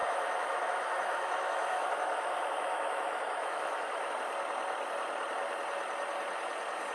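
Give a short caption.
Heavy trucks' engines running in slow, stopped traffic.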